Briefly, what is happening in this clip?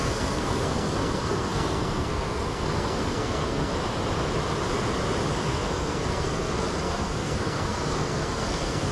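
Heavy surf breaking on rocks, a continuous wash of crashing waves with wind rumbling on the microphone.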